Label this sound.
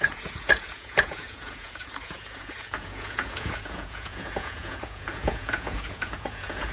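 fork cap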